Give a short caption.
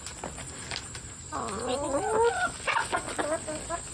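A flock of hens clucking as they crowd round and peck at a banana.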